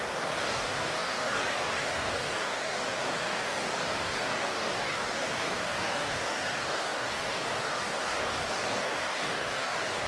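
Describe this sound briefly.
Heavy rain falling steadily: a dense, even hiss with no single drops or thunder standing out.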